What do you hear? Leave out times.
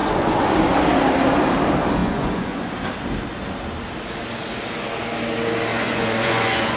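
Passing road traffic.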